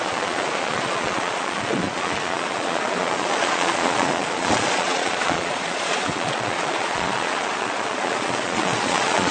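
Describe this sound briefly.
Caribbean surf washing into rock pools and breaking against jagged shoreline rocks: a continuous rush of water that swells louder now and then as bigger waves hit.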